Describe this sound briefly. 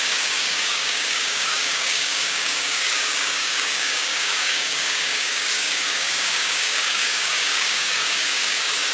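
Shower running: water spraying onto a tiled stall as a steady, unbroken hiss.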